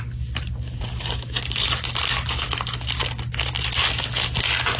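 Plastic trading-card pack wrapper crinkling and tearing as it is pulled open by hand, the crackle growing louder from about two seconds in.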